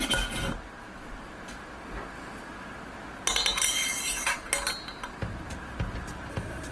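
Domed stainless-steel lid of a KUYURI compact smoker set onto the pot with a short metallic clatter, then about three and a half seconds in a second burst of metal clinking and scraping as a dial thermometer's probe is pushed through a hole in the lid.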